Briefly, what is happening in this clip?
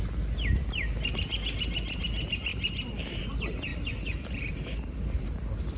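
A bird singing: two quick falling notes.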